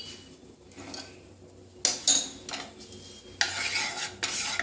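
Wooden spatula knocking and scraping a few times on a nonstick kadai, then scraping steadily around the pan from about three and a half seconds in as it spreads the heating oil.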